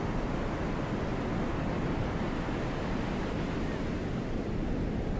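A steady low rushing noise with no distinct events in it.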